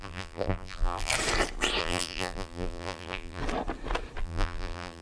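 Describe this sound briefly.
Close-miked eating: crunchy bites and chewing with dense crackly mouth clicks.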